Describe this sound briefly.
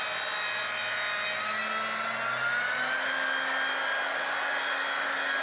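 Angle grinder fitted with a 120-grit sanding disc running steadily against a wooden door frame, sanding the wood smooth for polish. Its motor whine dips and rises a little in pitch as the disc is pressed into the wood and swept across it.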